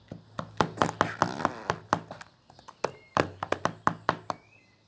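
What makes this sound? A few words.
slime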